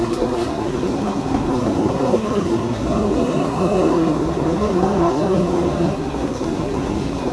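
A hot 80CrV2 steel knife blade quenched in a can of oil to harden it, the oil bubbling and hissing around the blade, over a steady roar with a constant low hum.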